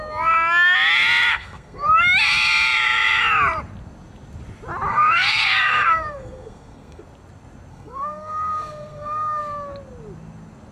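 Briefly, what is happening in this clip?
Two cats caterwauling at each other: a string of long, drawn-out yowls that waver up and down in pitch.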